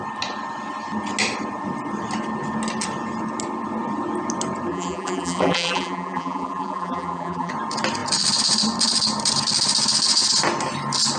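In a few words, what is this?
pen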